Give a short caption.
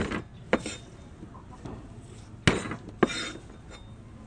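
A knife cutting limes on a wooden cutting board.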